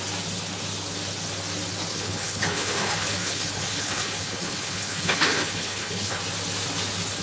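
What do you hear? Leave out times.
Breaded pork schnitzel frying in hot oil in a pan, a steady sizzle, with a few sharp clinks of a utensil against the pan now and then.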